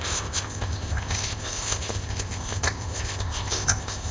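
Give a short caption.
Small handling sounds of scattered light taps and scrapes, as parts are worked by hand, over a steady low hum.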